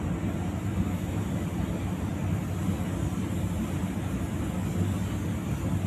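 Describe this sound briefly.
Compressed-air gravity-feed spray gun hissing steadily as it sprays a coat of metallic grey paint onto a car body, over a steady low hum.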